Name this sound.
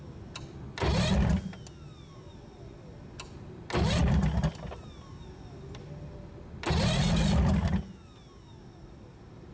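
outboard motor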